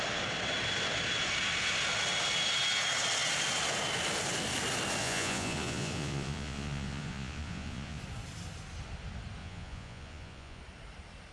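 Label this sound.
airplane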